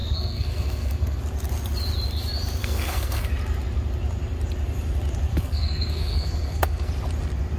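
A bird repeats a short whistled phrase that steps up in pitch, three times, over a steady low rumble. There is a brief rustle about three seconds in and a single sharp click near the end.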